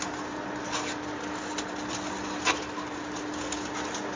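Metal lathe taking a cut on a steel workpiece: steady machine running noise with a low hum. Scattered sharp clicks of metal chips, the loudest about two and a half seconds in.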